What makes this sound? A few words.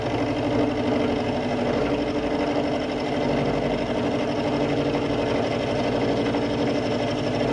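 lathe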